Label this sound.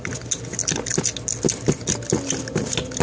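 toys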